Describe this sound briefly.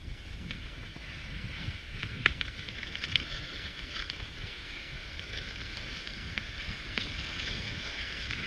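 Cross-country skis hissing as they glide over snow, growing steadily louder as the skier speeds up, with a few sharp clicks.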